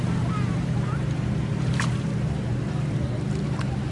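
A steady low hum under a faint, even outdoor noise, with a couple of faint clicks, one about two seconds in and one near the end.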